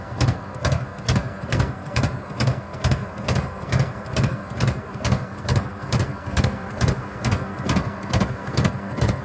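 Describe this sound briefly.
Farm tractor's diesel engine running steadily under load while driving a rear-mounted rotary mulcher through soil.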